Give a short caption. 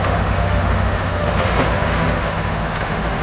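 Swaraj 735 FE tractor's three-cylinder diesel engine running steadily as it pulls a trolley loaded with soil.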